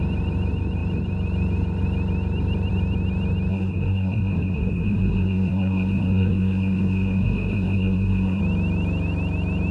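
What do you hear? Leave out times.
Kubota three-cylinder water-cooled diesel engine of a mobile lighting tower's generator set running steadily.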